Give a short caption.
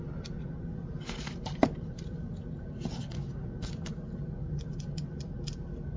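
Gao Studio Magnetic Master 2.0 magnetic fidget toy being worked by hand: scattered light clicks and brief scrapes as its magnetic parts snap and slide.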